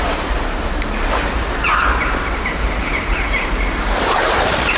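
Outdoor background noise with faint bird chirps about one and a half seconds in, then a burst of rustling and scuffing over the last second and a half.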